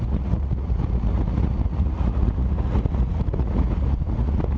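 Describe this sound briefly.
Touring motorcycle cruising at highway speed: a steady rush of wind on the helmet-mounted microphone over the bike's running noise.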